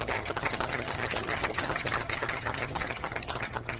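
Crowd in the stands applauding, dense clapping that tapers off near the end.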